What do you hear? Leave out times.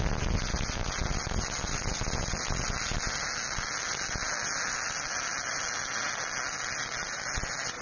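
Automatic arc welding torch crackling and buzzing steadily as it welds a steel radiator pipe joint, spitting spatter.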